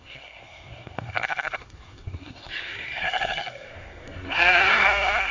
Every evening on our stay at this sheep farm, the sheep and their lambs would gather by the fence near to us. It was raining heavily and there was some wind. Recorded on a H4N Pro.